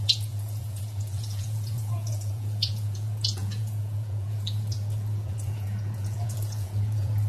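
Bread slices deep-frying in hot oil in an iron kadhai: scattered sharp crackles and pops of spitting oil over a steady low hum.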